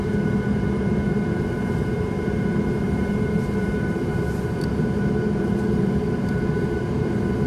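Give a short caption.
Cabin noise of a Boeing 737 MAX 8 airliner heard from a window seat: a steady drone of its CFM LEAP-1B engines and rushing air.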